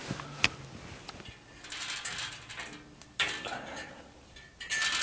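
Metal parts and tools being handled: a sharp click about half a second in, then short bouts of rattling and scraping.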